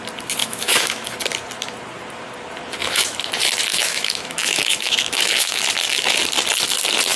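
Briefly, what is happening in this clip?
Cardboard toy box handled by hand, giving a few light clicks.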